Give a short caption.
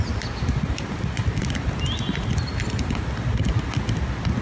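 Wood campfire crackling with sharp, irregular pops, with faint short twittering calls of small birds flying low overhead, which the camper takes for sand martins.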